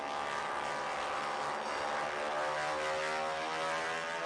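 North American T-6 Texans' radial engines and propellers droning overhead in an aerobatic climb, a rich buzzing note that glides in pitch and grows louder.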